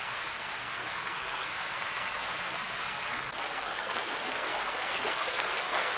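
Small waves washing over a pebble shore, a steady rushing hiss with faint clicks of stones, growing louder about three and a half seconds in.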